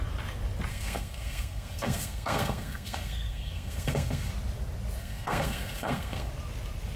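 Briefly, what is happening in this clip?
Wood being chopped with a hand tool.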